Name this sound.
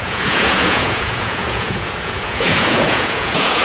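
waves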